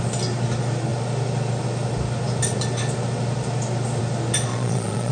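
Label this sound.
spoon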